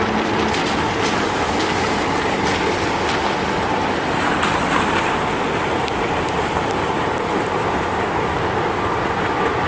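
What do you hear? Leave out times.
ALCO diesel locomotives rolling past on a steel trestle, their engines running steadily, over a steady hiss.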